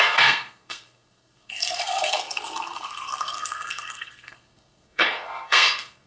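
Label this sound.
water pouring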